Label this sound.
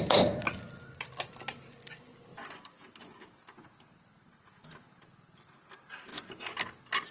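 knocking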